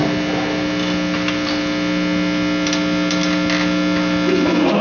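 Steady electrical mains buzz, a low hum made of several fixed tones, cutting off about four and a half seconds in.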